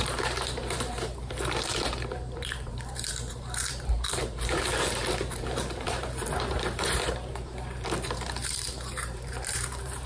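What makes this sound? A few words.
chewing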